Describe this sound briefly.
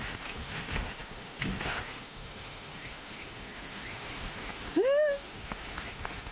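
Steady high-pitched buzzing of an insect chorus.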